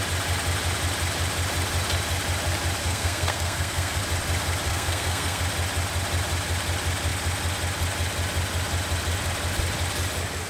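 Engine idling: a steady low pulsing drone with an even beat, easing off slightly near the end.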